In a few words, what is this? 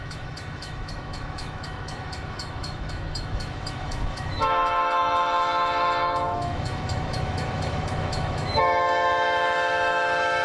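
train horn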